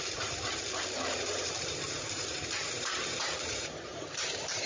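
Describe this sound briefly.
Sharp knocks over a steady background hum and hiss.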